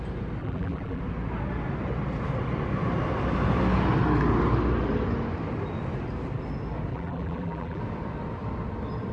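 Road traffic noise, with one vehicle passing close: it grows louder to a peak about three and a half to four and a half seconds in, then fades back to the steady traffic hum.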